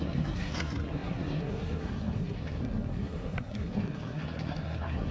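Small boat's outboard motor running steadily as the boat motors across choppy water, with a low hum, and wind rumbling on the microphone.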